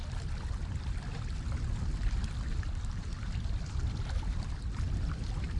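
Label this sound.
birds, water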